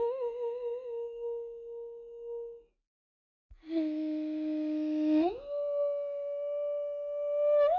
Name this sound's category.
Sound effects > Human sounds and actions